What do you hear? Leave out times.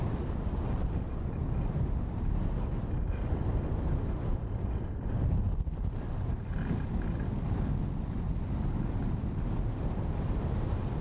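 Wind rushing over a GoPro's microphone on a hang glider in flight: a loud, steady, low rush of airflow noise.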